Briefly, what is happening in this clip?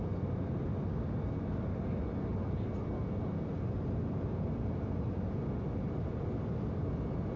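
Steady cabin noise of a jet airliner in flight, heard from a window seat beside the wing: an even, deep drone of the turbofan engines and airflow, with a faint thin whine above it.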